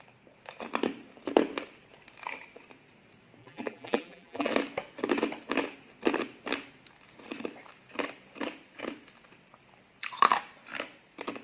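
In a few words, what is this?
chewing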